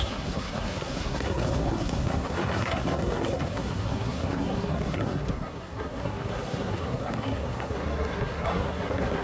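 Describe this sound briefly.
Wind buffeting the phone's microphone on a moving motorcycle, over the Yamaha motorcycle's running engine and road noise. The rush rises and falls throughout.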